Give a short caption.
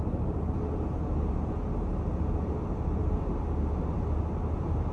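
Steady road noise of a car driving at highway speed: a constant low drone of tyres and engine with no changes.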